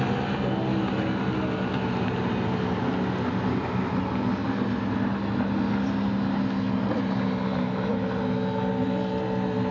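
Personal watercraft engines at racing speed: a steady engine drone, with brief shifts in pitch about seven seconds in and again near the end.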